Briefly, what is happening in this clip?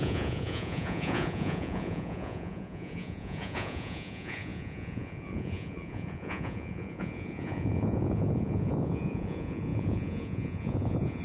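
Passenger train rolling along the rails, with a steady rumble and clatter.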